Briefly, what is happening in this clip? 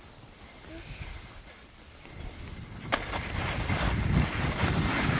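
Skis sliding over packed snow, a low steady hiss.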